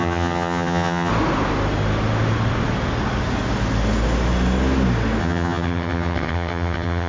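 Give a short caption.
2015 Honda CB400 Super Four's inline-four engine running at idle through a Moriwaki titanium slip-on exhaust, the sound swelling and fading in level several times. Road traffic can be heard alongside it.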